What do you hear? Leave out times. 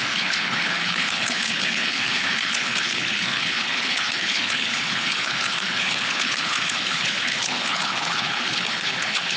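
HO-scale model freight train rolling past: a steady rolling hiss from the wheels on the track, with many rapid, light clicks.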